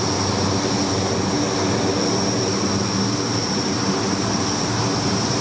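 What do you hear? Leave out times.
C-130 Hercules turboprop transport taxiing past at close range, its four engines and four-bladed propellers running steadily. A high whine sits on top and a low hum underneath.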